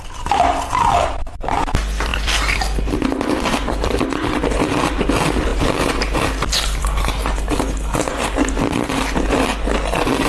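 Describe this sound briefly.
White frosted ice being bitten and chewed close to the microphone: a dense, rapid run of crunches.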